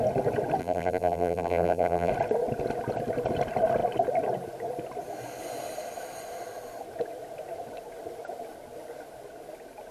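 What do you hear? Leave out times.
A scuba diver breathing through a regulator underwater.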